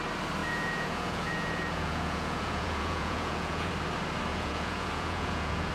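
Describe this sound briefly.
CSX ballast regulator's diesel engine running steadily as the machine moves along the track.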